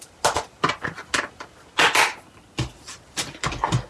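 Hands handling a cling rubber stamp set in its clear plastic case: a string of small clicks and taps as a stamp is picked off the sheet, with two louder snaps close together about two seconds in.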